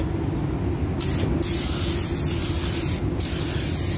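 Gravity-feed paint spray gun hissing as it sprays fade-out (blending) thinner along the edge of a spot repair, melting the dry-spray edge into the old paint. The spray cuts out and starts again several times as the trigger is released and pulled for short passes, over a steady low hum.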